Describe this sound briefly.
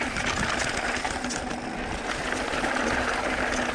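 Mountain bike descending a rough dirt singletrack: tyres running over dirt and rocks with frequent knocks and rattles from the bike over bumps, and a steady low buzz underneath.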